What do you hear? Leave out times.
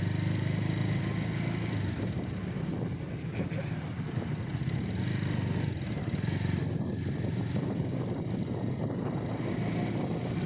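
Motorcycle engine running steadily under way with road and wind noise.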